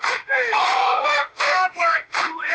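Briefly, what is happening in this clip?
Shouting voices in a quick repeating pattern.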